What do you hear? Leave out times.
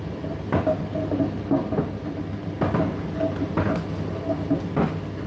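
Indesit IDC8T3 condenser tumble dryer being set and started: clicks and knocks from the controls.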